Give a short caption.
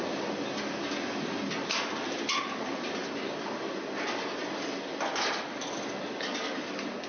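Steady rumble of a moving caboose's wheels on the rails, heard from inside the car.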